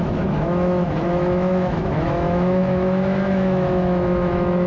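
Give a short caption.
Mini stock race car's engine at racing speed, heard from inside the cockpit.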